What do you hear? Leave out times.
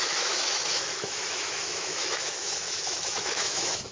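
Wind rushing over the microphone of a camera moving down a ski slope, mixed with the hiss and scrape of snowboard edges on packed snow, swelling and dipping in surges.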